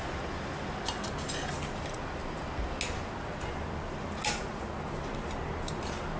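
Light clicks of tableware, two sharp ones about three and four and a half seconds in, the second the loudest, over a steady low room hum.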